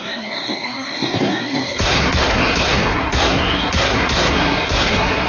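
A siren wailing up and down, then about seven pistol shots in quick succession, a handgun fired into the air, while the siren goes on beneath them and fades out near the end.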